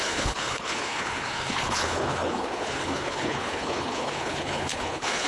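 Creek water rushing steadily over a low dam and riffle, with a few light clicks.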